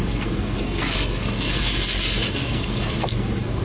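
Chewing a mouthful of crispy chicken wrap, soft wet crunching that is strongest about a second to two and a half seconds in, over a steady low hum in a car cabin.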